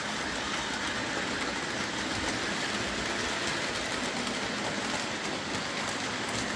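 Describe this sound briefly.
OO gauge model trains, among them a Hornby Class 56 diesel, running on a layout: a steady whir of small motors and wheels on the track, with faint clicks as the wheels pass over rail joints.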